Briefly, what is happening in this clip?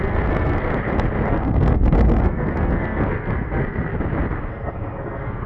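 Honda sportbike's inline-four engine accelerating.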